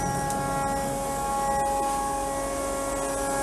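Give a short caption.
Scheppach bag-type dust collector running steadily: a constant hum with several held whining tones over a hiss of air drawn through the ducting.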